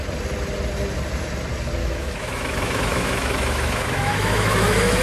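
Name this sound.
car engine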